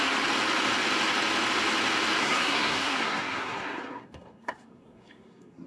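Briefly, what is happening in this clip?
Residential food processor running, its blade grinding cored apple pieces into a fine, near-liquid pulp, steady and loud.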